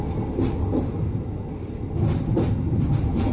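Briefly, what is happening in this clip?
Passenger train's steel wheels running over track and pointwork, heard from the rear of the last coach: a steady low rumble broken by irregular clacks as the wheels cross rail joints and switches.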